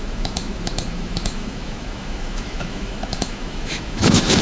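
A handful of faint, irregular computer mouse clicks over near silence. Near the end a short, louder rustling noise comes in.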